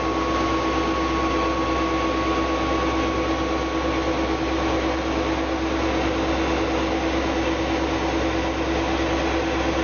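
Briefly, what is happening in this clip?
Steady in-flight noise in the cockpit of a Learjet 60 business jet.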